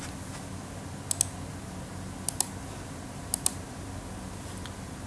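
Computer mouse clicks: a few short, sharp clicks, mostly in quick pairs of press and release, about a second apart, over a steady low electrical hum.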